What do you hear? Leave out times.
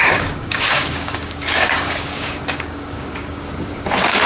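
Dry orchid bark potting mix handled and dropped into a terracotta pot.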